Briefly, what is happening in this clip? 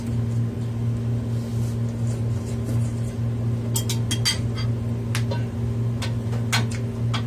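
Cutlery clinking and scraping against dishes during a meal, in scattered sharp clicks, a few of them louder, over a steady low hum.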